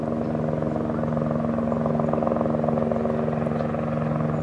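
Aérospatiale AS 350 B Ecureuil helicopter in flight, carrying a slung load on a long line. The fast, even beat of its main rotor runs over the steady tone of its turbine engine.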